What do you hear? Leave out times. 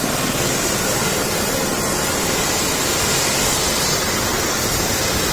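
Airbus H135 twin-turbine helicopter running on the ground with its rotor turning: a loud, steady, even turbine-and-rotor noise that holds without a break.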